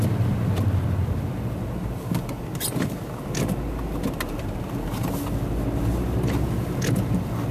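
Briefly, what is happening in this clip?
Car cabin noise: a steady low engine and road hum, with scattered raindrop ticks on the glass.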